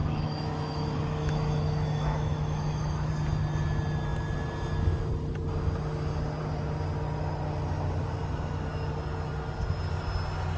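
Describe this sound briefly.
Electric motor and propeller of a foam-board RC model plane whining as it flies overhead.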